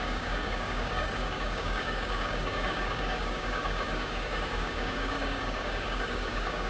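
Stone-polishing flat lap running steadily, its grey disc spinning in a wet slurry tray: an even motor hum with a steady hiss.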